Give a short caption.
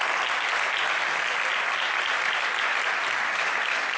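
Audience applauding.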